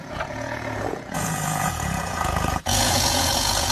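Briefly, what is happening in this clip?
A tiger roaring again and again.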